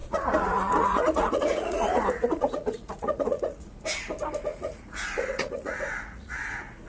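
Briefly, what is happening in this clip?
Kashmiri desi chickens calling.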